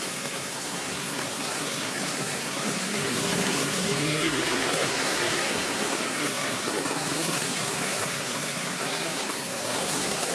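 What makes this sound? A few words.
rain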